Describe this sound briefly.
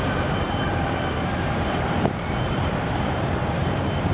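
Steady low rumble and hiss of harbour noise.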